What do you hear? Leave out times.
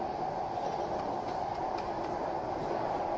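Interior running noise of a C151C MRT train in motion.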